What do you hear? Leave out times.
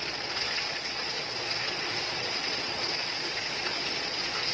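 Steady rain, an even hiss throughout.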